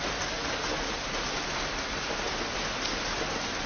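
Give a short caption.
Steady rain falling, an even hiss of many drops at a constant level.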